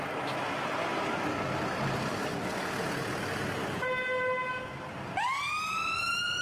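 Street traffic with car engines running. About four seconds in it changes abruptly to a short steady tone, then an emergency-vehicle siren wails, rising quickly, holding high and starting to fall near the end.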